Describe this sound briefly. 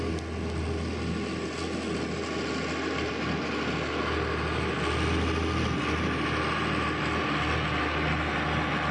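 Ursus tractor's diesel engine running steadily as it pulls a trailer past.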